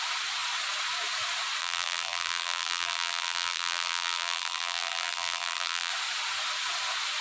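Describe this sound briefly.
Waterfall: a steady, unbroken hiss of rushing water, mostly high and airy with almost no low rumble.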